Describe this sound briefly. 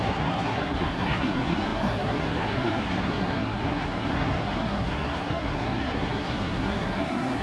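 Freight train of autorack cars rolling steadily across a railroad overpass.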